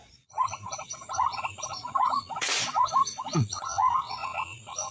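A chorus of frogs calling in the rice paddy at night, many short croaking calls repeating and overlapping. A short, loud rush of noise cuts across the chorus a little over two and a half seconds in.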